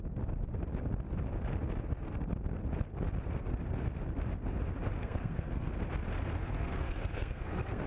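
Strong wind buffeting the microphone: a loud, constant low rumble that flutters unsteadily.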